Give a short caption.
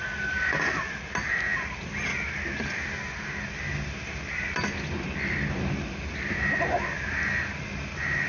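Pakoras deep-frying in hot oil in an iron karahi. A slotted metal spoon clinks against the pan now and then, and birds call over and over throughout.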